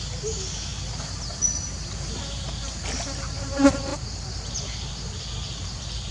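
A steady, high-pitched chorus of forest insects, with a brief pitched animal call just before four seconds in.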